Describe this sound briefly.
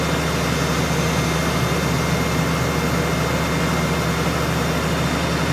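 Heavy diesel engine of mining equipment running at a steady, unchanging speed: a deep even drone with a faint steady high whine over it.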